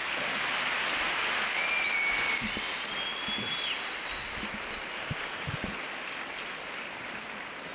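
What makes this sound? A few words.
applause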